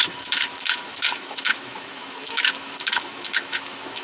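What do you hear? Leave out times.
Plastic lipstick tubes clicking and clattering as they are pulled out of a plastic grid organiser and dropped onto a pile.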